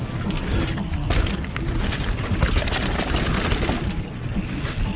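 Mountain bike ridden down a dirt trail, heard from a bike-mounted camera: a steady low rumble of wind buffeting the microphone, with tyre noise on the dirt and frequent rattles and knocks from the bike over bumps.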